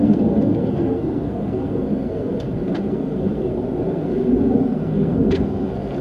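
Steady low rumble with a few faint clicks; no rifle shot is fired.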